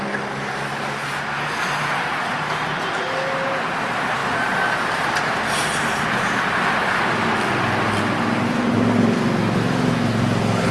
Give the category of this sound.
Soundscapes > Urban